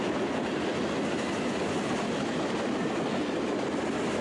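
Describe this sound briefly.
Norfolk Southern freight train's cars, covered hoppers and boxcars, rolling past close by.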